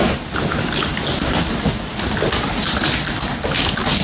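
Irregular light clicks of a laptop's keys and mouse being worked, with a dull thump right at the start.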